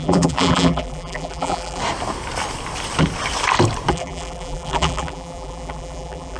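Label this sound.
boat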